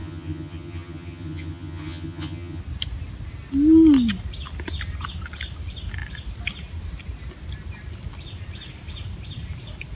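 Grilled crab shells being cracked and picked apart by hand and chewed, in small scattered clicks and cracks over a low steady rumble. About three and a half seconds in, one loud short call rises and then falls in pitch.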